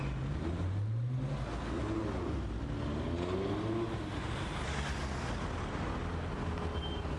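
Sports car engine accelerating, its note climbing about half a second in, then rising and falling in pitch for a few seconds over steady street and traffic noise.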